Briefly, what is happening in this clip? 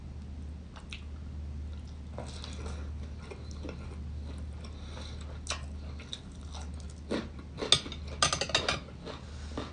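Eating sounds: chewing.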